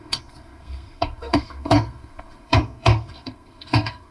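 Hammer tapping a screwdriver into the steel base of a Fleetguard LF670 spin-on oil filter to punch a drain hole: about eight sharp metallic knocks, irregularly spaced, the strikes getting harder after the first two seconds.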